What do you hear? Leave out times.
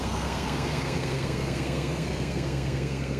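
Diesel truck engines running under load as trucks climb a steep hill.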